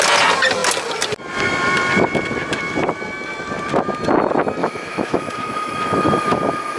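Golf cart driving along: a steady whine with frequent knocks and rattles from the cart. A louder rushing noise cuts off abruptly about a second in.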